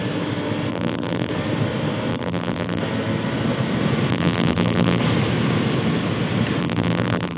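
Steady rush of wind and road noise from riding a motorcycle along a road, with the engine running underneath.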